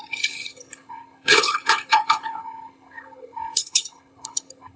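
Hard metal objects clinking and tapping together in short sharp strokes with a brief ring: a loud cluster about one and a half seconds in, and a couple more about three and a half seconds in.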